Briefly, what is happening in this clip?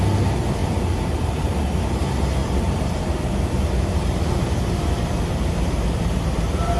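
Cabin sound of a Cessna 182 on final approach: the piston engine and propeller drone steadily under wind rush.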